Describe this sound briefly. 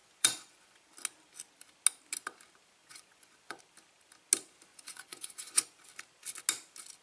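Irregular small metallic clicks and scratches of a lock pick working the pin stacks of a Sargent 5-pin lock cylinder, one pin at a time, with a tension wrench holding the plug; a few clicks stand out louder, and the lock stays shut.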